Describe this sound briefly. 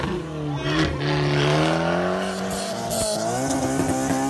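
A car doing a burnout.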